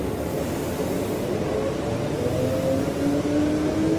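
Electric passenger train pulling away: from about two seconds in, its traction motors whine in several tones that rise steadily in pitch over a steady rushing noise.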